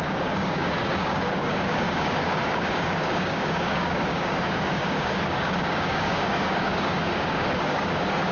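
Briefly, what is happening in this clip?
Helicopter in level flight heard from inside the cabin: a loud, steady drone of engine and rotor noise with a faint thin high whine, unchanging throughout.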